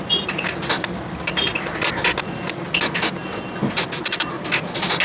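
Plastic parts of a photocopier's paper tray clicking and knocking as they are handled and fitted, a series of irregular light clicks that come thicker near the end.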